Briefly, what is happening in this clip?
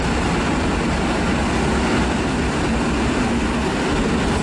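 Polregio electric multiple unit running through the station, a steady rumble of wheels on rail and running gear.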